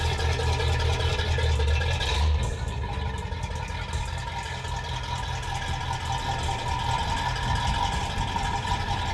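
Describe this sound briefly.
Car engine running at low revs as the car is pulled forward.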